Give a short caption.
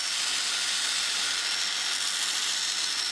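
Band saw running steadily and cutting through a resin-and-fabric composite layup on a board, with a high thin whine that comes and goes during the cut.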